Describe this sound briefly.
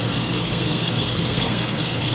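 Steady hiss of chicken broth simmering in a stainless-steel Instant Pot insert on its simmer setting, with a faint low hum underneath.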